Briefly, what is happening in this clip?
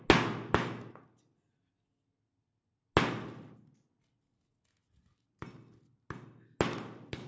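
Claw hammer striking a block of ice, cracking and chipping it apart: bursts of quick, sharp blows with pauses between them, some of them loud.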